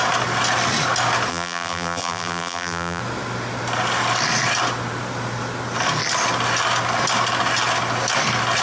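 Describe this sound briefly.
Battery-powered interactive cat toy (Active Purr mouse toy) running.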